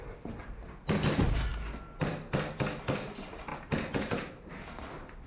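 Boots thudding quickly down concrete stairs: a heavy thump about a second in, then a run of quick, uneven footfalls.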